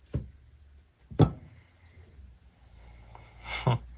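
Handling noises from a partly disassembled folding knife and its G10 handle scale: a light click, then a sharper knock about one and a half seconds in, and a rising rustle ending in another knock as the knife is set down on the work mat.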